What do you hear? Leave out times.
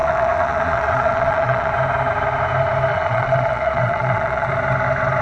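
Milling head of a Giddings & Lewis vertical turning center's Y-axis attachment face-milling a metal workpiece: a steady whine from the spindle and cutter over a low machine hum.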